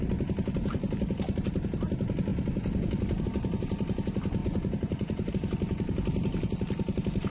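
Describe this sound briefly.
A small engine running steadily at an even speed, its firing an unchanging rapid pulse.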